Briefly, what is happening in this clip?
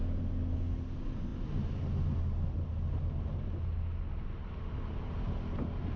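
Hyundai Veloster Turbo's turbocharged four-cylinder engine running through a catless downpipe exhaust at a steady cruise, a constant drone heard from inside the car.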